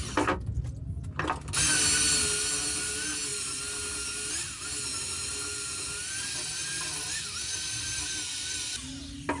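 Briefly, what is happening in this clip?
Electric drill fitted with a wire brush running in two long stretches, scrubbing rust and old paint off a cast-iron vise body.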